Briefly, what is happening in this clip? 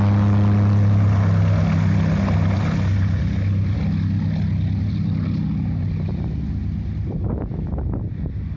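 PZL M-18B Dromader's nine-cylinder radial engine idling on the ground with the propeller turning.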